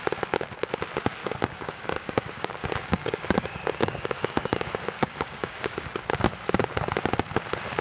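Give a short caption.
Fireworks display: aerial shells bursting in quick succession, with many sharp bangs over a continuous crackle.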